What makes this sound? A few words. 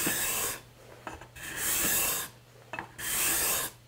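card scraper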